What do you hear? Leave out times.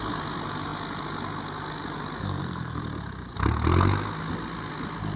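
Kubota tractor's diesel engine running through a loud custom exhaust pipe while it pushes soil with its front blade. The revs drop and rise again several times.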